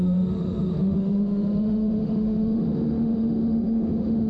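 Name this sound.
RC airplane motor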